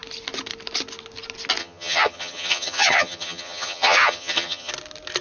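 Stiff clear plastic clamshell packaging being pried and pulled open by hand: crackling, crinkling plastic with sharp clicks and a few creaks as it flexes.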